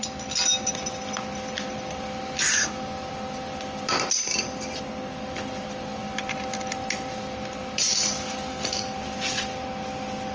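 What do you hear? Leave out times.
Metal hand tools clinking and clanking against each other and against steel as they are picked up and set down, with irregular sharp metallic knocks, some in quick clusters. A faint steady hum runs underneath.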